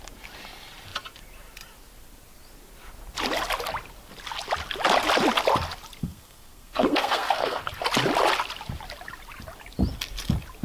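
A hooked hampala barb thrashing at the water's surface beside the boat: three bursts of splashing, the loudest in the middle, then a few dull knocks near the end.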